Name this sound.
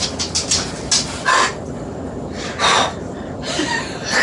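dog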